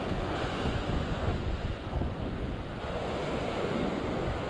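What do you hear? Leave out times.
Ocean surf breaking and foaming over rock ledges in a steady rush, with wind buffeting the microphone.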